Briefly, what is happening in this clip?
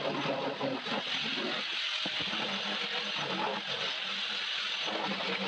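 Electric hand sander running steadily against the puttied wooden panels of a speaker box, sanding down the dried filler before painting.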